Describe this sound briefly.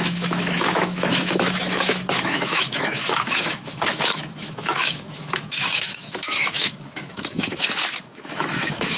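Metal shovel blades scraping and clinking against bricks and rubble, with loose bricks and debris clattering, in quick irregular strokes.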